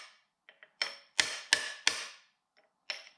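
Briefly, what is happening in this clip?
Hammer tapping a steel drift to seat a new seal in a jet ski's intermediate shaft bearing housing, metal on metal with a short ring to each blow.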